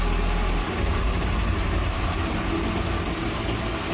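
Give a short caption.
Tractor-driven threshing machine running steadily with the tractor engine, threshing mustard plants as bundles of stalks are fed into the drum.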